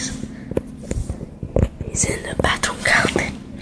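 A person whispering, with a few sharp clicks between the whispers.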